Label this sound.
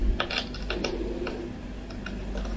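remote controller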